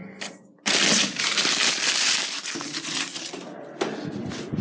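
Handling noise from a phone being moved and rubbed against clothing: a loud rustling scrape about a second in, fading over a few seconds into smaller rubs and knocks.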